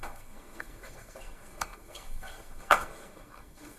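Small clicks and rubbing of an iPhone being pressed into a tight-fitting Quad Lock phone case, with one sharper click a little before three seconds in.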